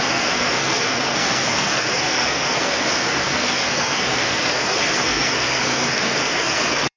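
Steady rain falling on trees and leaves, an even hiss with no let-up. It breaks off for a moment near the end.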